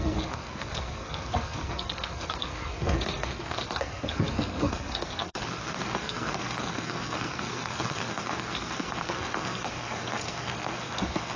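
Light rain pattering and dripping on surfaces, with many small scattered drops. A metal clunk from the barbecue grill's grate comes right at the start.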